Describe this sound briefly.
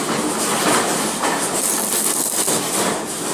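Electric arc welding with a stick electrode on the seam of a large iron karahi.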